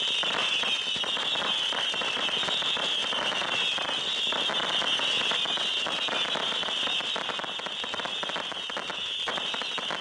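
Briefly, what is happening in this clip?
A 750-shot Saturn missile battery firing continuously.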